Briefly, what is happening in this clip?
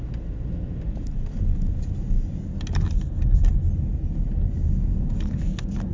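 Car engine and road rumble heard from inside the cabin as the car pulls away and drives through city streets.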